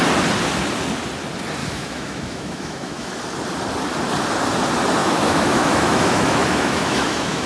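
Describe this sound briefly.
Ocean surf: small waves breaking and washing up the shore.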